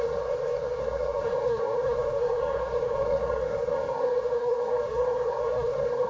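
Brushless motors and three-blade props of a 5-inch FPV quadcopter (T-Motor F60 Pro II 2207 2500Kv) whining at a steady cruising throttle. The pitch dips briefly about a second in, then returns.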